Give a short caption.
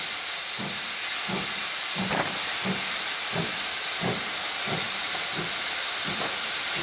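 Steam locomotive at work.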